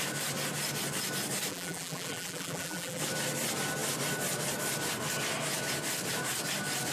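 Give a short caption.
High-speed grinder spinning a Scotch-Brite pad disc against the aluminum deck of a cylinder head, a steady whine over a dense rubbing hiss: final polishing of the head-gasket sealing surface.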